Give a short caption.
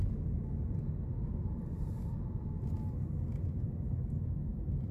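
Car driving in traffic heard from inside the cabin: a steady low rumble of engine and road noise, with a few faint clicks.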